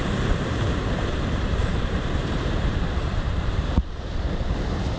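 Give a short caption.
Sea surf breaking and washing against shoreline rocks in a steady rush, with wind buffeting the microphone.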